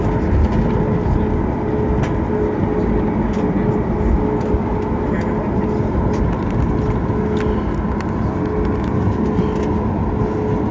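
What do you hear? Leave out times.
Cabin noise of a Boeing 737 MAX 8 taxiing on its CFM LEAP-1B engines at low thrust: a steady rumble with a steady hum, and a few small clicks and rattles.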